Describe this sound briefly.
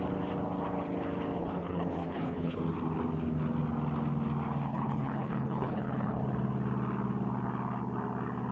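Piston-engined propeller warbird flying past, a steady engine drone whose pitch slowly drops.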